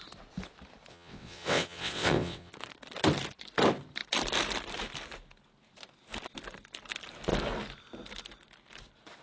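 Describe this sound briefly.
A string of thunks and knocks as gear is shifted around in a pickup truck and set down, with a plastic bag crinkling in between.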